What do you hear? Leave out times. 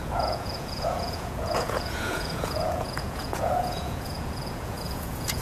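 Cricket chirping steadily outdoors: short high chirps in quick pairs, repeating evenly, over a low rumble.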